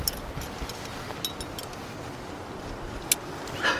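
Metal climbing hardware, carabiners and cams on a harness rack, clinking in a few scattered light clicks over a faint low rumble.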